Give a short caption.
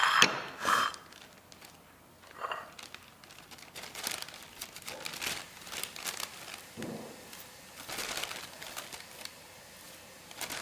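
Crinkling plastic packaging of Korean seasoned seaweed (gim) being opened and handled, with the sheets slid out of their plastic tray.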